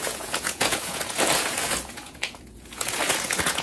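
Plastic snack packaging crinkling and rustling as it is handled and rummaged through, with a short lull about two and a half seconds in.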